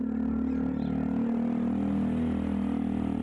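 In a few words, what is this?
engine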